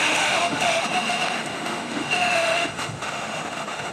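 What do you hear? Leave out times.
Battery-powered kids' ride-on toy quad driving along, its electric motor and gearbox whining steadily.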